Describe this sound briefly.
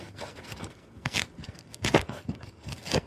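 Irregular clicks, taps and rustling from a shoe and cobbler's tools being handled, with now and then a sharper knock.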